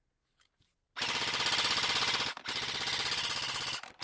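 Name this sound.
airsoft gun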